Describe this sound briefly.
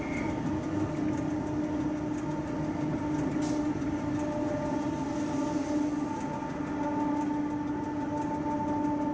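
Cab interior of a Rhaetian Railway Ge 6/6 II electric locomotive under way: a steady electric hum of several tones over the running noise of the wheels on the rails.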